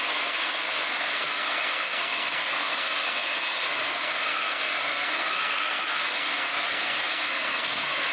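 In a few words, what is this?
hair dryer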